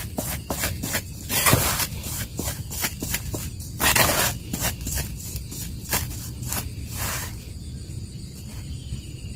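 Hands kneading and turning damp, crumbly fishing groundbait in a basin: gritty rustling and scraping in uneven strokes, loudest in bursts about one and a half, four and seven seconds in, quieter after that.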